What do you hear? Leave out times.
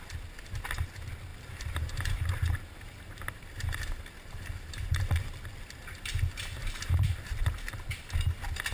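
Downhill mountain bike, a Giant Faith 2, rattling and clattering over a rocky trail, heard from a helmet camera: wind rumbling on the microphone with frequent sharp clicks and knocks.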